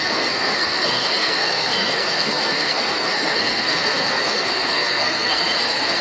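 A steady, high-pitched chirring like insects, with a fast even pulse of about five beats a second over a constant hiss.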